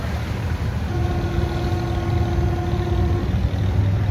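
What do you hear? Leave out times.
Steady low engine drone of a boat running underway.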